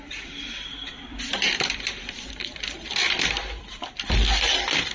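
Irregular sharp clicks and knocks with some rustling, starting about one and a half seconds in, and a low thump about four seconds in.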